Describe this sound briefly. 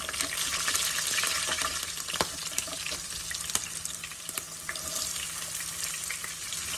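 Hot oil sizzling in a kadai as green chillies, onions and curry leaves fry in a tempering of chana dal and cumin, with scattered crackling pops.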